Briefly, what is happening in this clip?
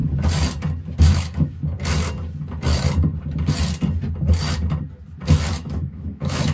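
Socket ratchet wrench tightening a bolt on a stainless windvane mounting bracket.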